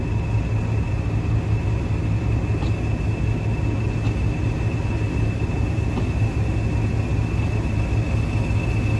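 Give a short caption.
Diesel-hauled heritage train of coaches rolling slowly past, a steady low rumble of engines and wheels with occasional clicks.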